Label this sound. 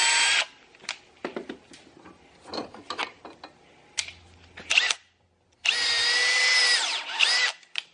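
drill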